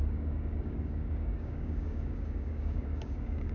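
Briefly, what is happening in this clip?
Steady low rumble of road and engine noise inside the cabin of a moving car.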